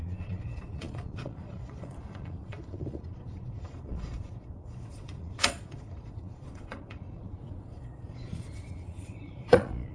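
Hands working small plastic parts on a car battery while its breather pipe is moved to the vent on the other side. There is light rubbing and handling throughout, with two sharp clicks, about five and a half seconds in and again near the end.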